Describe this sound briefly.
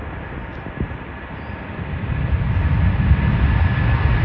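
Airbus A330-300's twin Rolls-Royce Trent 700 turbofans at takeoff thrust as the jet climbs out past overhead.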